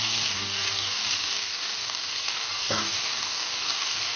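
Cut eggplant pieces tumbling into a hot wok of frying spices, with a steady oil sizzle, then a wooden spatula stirring them through. A short sharp knock comes about three seconds in.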